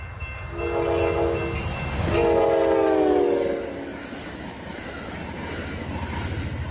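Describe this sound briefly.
Passenger train horn blowing a multi-note chord in three blasts as the train approaches and passes. The third and loudest blast drops in pitch as the train goes by, over the low rumble of the train on the rails.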